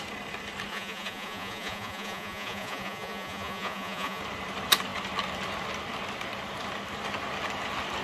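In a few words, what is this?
model train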